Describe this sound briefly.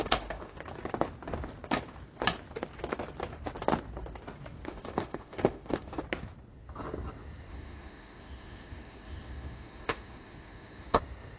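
Mason hammer striking a concrete block: scattered single sharp knocks.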